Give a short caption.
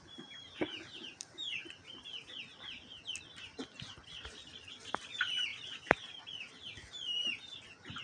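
A flock of brown hens keeps up a constant chorus of high chirping calls and clucks, with a few sharp clicks scattered through it.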